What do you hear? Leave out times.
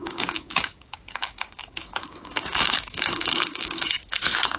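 Foil Pokémon Evolving Skies booster pack crinkling and rustling in the hands, in irregular crackly bursts.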